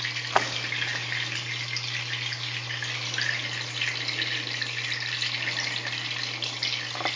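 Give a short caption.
Water trickling down a shallow homemade clay channel, a steady hiss with scattered small drips and a few sharp clicks, over a steady low hum.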